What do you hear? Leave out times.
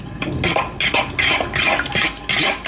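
A utensil stirring batter in a plastic bowl.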